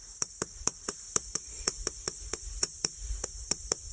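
Chalk tapping and scraping on a chalkboard during handwriting: a quick run of faint clicks, about five a second.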